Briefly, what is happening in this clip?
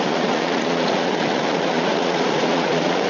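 Fast mountain river rushing over rocks in broken riffles, a steady rush of water, the river running high and heavy.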